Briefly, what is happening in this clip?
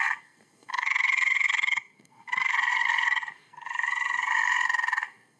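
Tree frogs calling from a pool.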